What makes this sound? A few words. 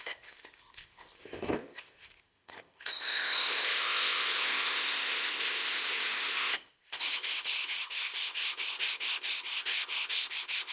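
drill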